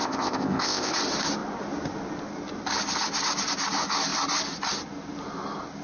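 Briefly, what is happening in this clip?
An old, trimmed-down paintbrush scrubbing oil paint onto a stretched canvas: scratchy rubbing strokes in bursts with short pauses between them. A faint steady low hum lies underneath.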